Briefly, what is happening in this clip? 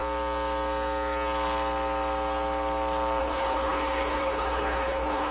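Steady electrical hum and buzz made of several constant tones, with faint hiss, unchanging throughout.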